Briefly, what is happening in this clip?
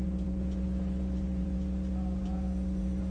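Steady low electrical mains hum, with a few faint ticks.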